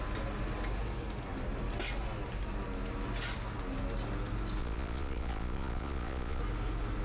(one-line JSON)
{"date": "2011-06-17 11:27:00", "description": "Brussels, Place de Moscou, Real Democracy Now Camp, unmounting the camp.", "latitude": "50.83", "longitude": "4.35", "altitude": "46", "timezone": "Europe/Brussels"}